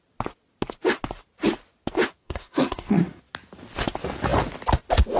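Short soft rustles and pats, about two a second, as a hand and a cat's paws bat at each other on a bed cover, growing busier toward the end with a few low thumps.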